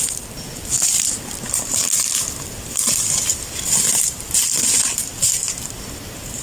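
Footsteps crunching over dry twigs and forest litter, a string of uneven crackling steps with small sticks snapping underfoot, ending about five seconds in.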